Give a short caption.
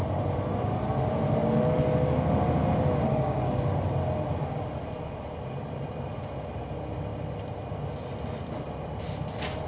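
Cabin sound of a 2004 Neoplan AN459 articulated bus with its Caterpillar C9 ACERT diesel running steadily.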